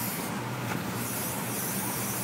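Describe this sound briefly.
Aerosol spray paint can hissing in long and short bursts, stopping and starting as the nozzle is pressed and released.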